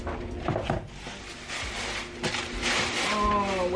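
Groceries being handled on pantry shelves: two sharp knocks a little under a second in, another knock later, and rustling of packages in between.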